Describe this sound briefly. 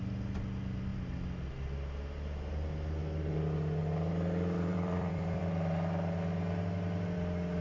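SUV engine heard from inside the cabin while driving on soft dune sand.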